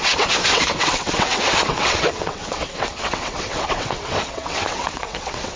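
Hurried footsteps with scattered clicks and knocks and a rustling, as people move quickly and the recording device is jostled in hand.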